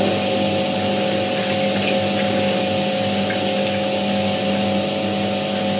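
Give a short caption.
Światowit M4 impeller washing machine running a wash: its SED-110-4 capacitor motor hums steadily while the impeller churns water and laundry in the tub.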